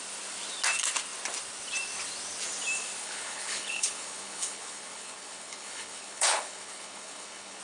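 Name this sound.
handling noise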